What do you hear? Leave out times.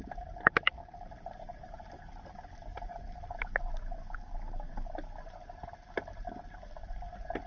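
Underwater ambience picked up by a submerged camera: a low rumble under a faint steady hum.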